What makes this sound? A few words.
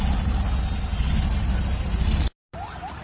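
siren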